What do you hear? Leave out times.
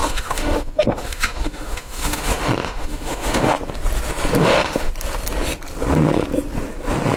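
Freezer frost being bitten and chewed up close: a dense, continuous run of crisp crunches and crackles.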